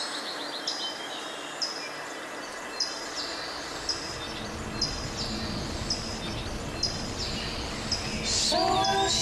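Tropical forest ambience: a bird repeats a short high chirp about once a second over a steady rushing noise that grows louder about halfway through. Singing voices start near the end.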